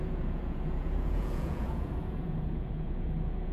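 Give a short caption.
Volvo B12BLE city bus's DH12E diesel engine running in neutral and being revved, a deep rumble that swells several times.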